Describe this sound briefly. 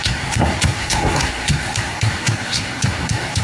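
Wooden pestle pounding a spice paste of candlenuts, garlic, ginger and chilies in a stone mortar.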